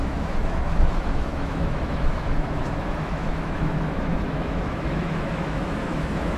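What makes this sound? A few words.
train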